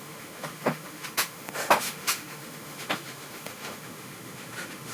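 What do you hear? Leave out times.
A husky panting faintly.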